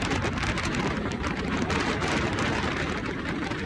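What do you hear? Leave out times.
Wind and rushing water aboard a small motorboat underway, with a steady low rumble and dense crackling from wind gusting on the microphone.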